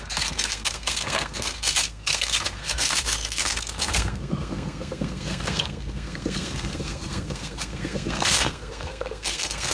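Aluminium foil and disposable plastic gloves crinkling and rustling as gloved hands handle and tilt a foil-covered painting board on a turntable, with scattered small clicks and one louder click about two-thirds of the way through.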